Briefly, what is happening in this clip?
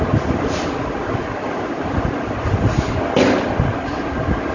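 Steady low background rumble.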